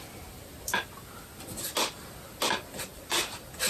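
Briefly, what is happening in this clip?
Palette knife clicking and tapping against a paint palette while loading oil paint: about nine light, sharp clicks at uneven intervals.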